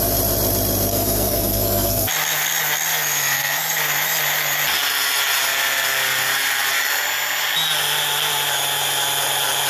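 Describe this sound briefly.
Electric bench grinder running with a polishing wheel, a steady deep motor hum under the hiss of brass oil can parts being buffed against the wheel.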